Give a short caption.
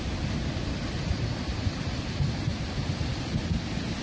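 The Beas river in flood, swollen by a night of heavy rain, its muddy water rushing over boulders in a loud, steady torrent.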